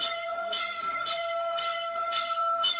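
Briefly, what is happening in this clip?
Hindu temple bells rung fast and continuously during aarti.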